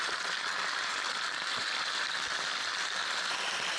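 Seal ribs and meat frying in hot vegetable oil in a pan: a steady sizzle.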